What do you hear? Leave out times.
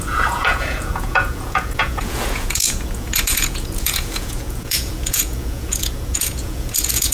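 Sharp plastic clicks and taps as a candy dispenser toy is handled close to the microphone.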